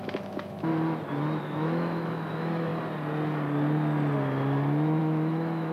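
Wheeled log skidder's engine running hard as the machine drags a load of logs, its pitch wavering slightly up and down. It cuts in abruptly about half a second in, replacing a lower hum with scattered clicks.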